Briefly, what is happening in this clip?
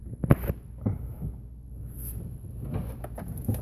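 Scattered light clicks and knocks of hands handling parts and the camera in a truck's engine bay.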